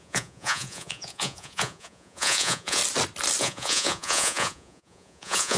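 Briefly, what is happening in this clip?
Slime being squished, pressed and folded by hand, making rapid sticky clicks and pops.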